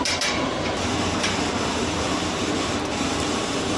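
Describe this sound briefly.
Scattered sharp metal clinks, about a dozen, as whole raw chickens are threaded onto a long steel rotisserie spit and the spit knocks against its metal supports, over a steady mechanical hum.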